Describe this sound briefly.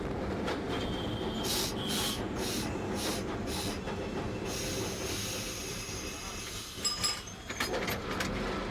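Electric tram running fast, heard from inside the car: a steady rumble with the body and window grille rattling and the wheels clattering over the track, with sharp clicks now and then.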